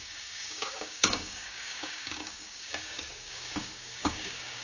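9/16 wrench tightening a jam nut against the rod end on a quarter midget shock shaft: a few short metal clicks and knocks, the sharpest just over a second in, over a low steady hiss.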